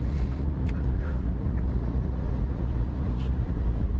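Steady low engine and road rumble inside a Mini Countryman's cabin as it drives along.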